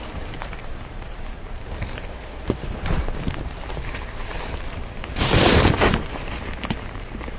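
Hands crushing and squeezing a crumbled, paste-coated fresh block of gym chalk, a dry crunching and crumbling in bursts, with a sharp crack about three seconds in. The loudest crunch comes about two-thirds of the way through.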